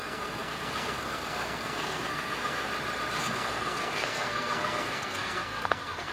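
Old diesel Ford F-350 pickup truck running, a steady engine-and-road drone with one sharp click near the end.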